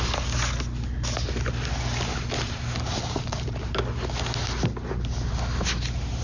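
Paper workbook pages being turned and rustling under a hand, with a few soft taps, over a steady low hum.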